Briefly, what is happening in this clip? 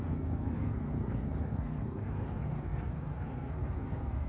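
A steady, high-pitched insect chorus, with a low rumble underneath.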